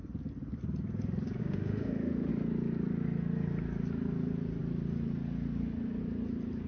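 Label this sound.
vehicle engine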